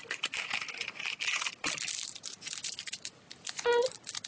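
Blind-box packaging torn open and crinkled by hand, a run of crackling rips and rustles. Near the end there is a brief hummed voice sound.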